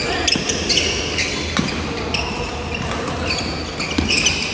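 Badminton rackets striking a shuttlecock several times in a doubles rally, with sharp clicks and short high squeaks from shoes on the wooden court floor.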